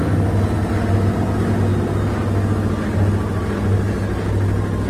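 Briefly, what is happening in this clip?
Two front-loading washing machines, a Miele W1 and an AEG, running a wash cycle side by side: a steady motor hum as the drums turn the wet load.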